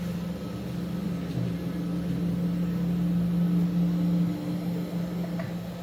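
A vertical 5-axis mini CNC machine's motors humming steadily as it moves its axes and tilts the spindle head under program control, with a small click near the end.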